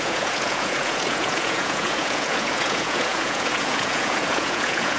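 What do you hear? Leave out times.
Steady rush of a small stream cascading over rocks, an even, unbroken sound of running water.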